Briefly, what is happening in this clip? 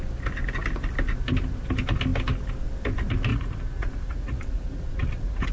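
Computer keyboard typing: faint keystrokes in quick irregular runs with short pauses between them.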